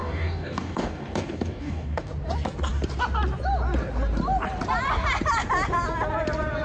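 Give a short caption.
Soft tennis rally: several sharp hits of rackets on the soft rubber ball and the ball bouncing.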